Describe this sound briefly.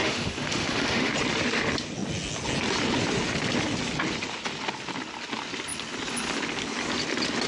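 Mountain bike riding down a rough dirt trail: tyres rolling over dirt and rocks under a steady rush of noise.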